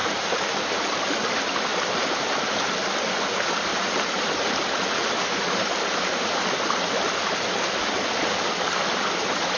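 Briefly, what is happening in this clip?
Mountain stream pouring over a small rocky cascade, a steady, even rush of water.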